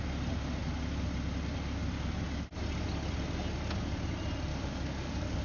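Car engine idling steadily, heard from inside the cabin, with a momentary break in the sound about two and a half seconds in.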